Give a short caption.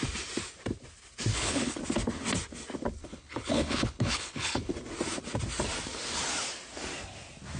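Hands working the plastic glove box of a Kia K8: rubbing and rustling with scattered small clicks and knocks as its dial-type side stoppers are turned back into their holes.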